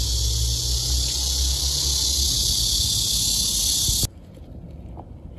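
A steady high-pitched hiss over a low rumble, cutting off suddenly about four seconds in.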